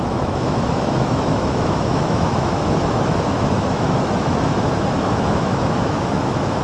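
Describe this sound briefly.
Steady rush of wind over an action camera's microphone on a moving motorcycle, mixed with road noise, with no change in level.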